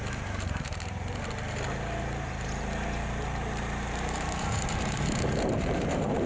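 Small motorcycle engine running at a steady speed, then wind rushing over the microphone takes over and grows louder about five seconds in.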